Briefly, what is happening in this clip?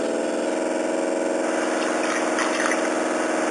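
Simulated engine sound from a Graupner sound module in a radio-controlled model towboat, played through its onboard speaker.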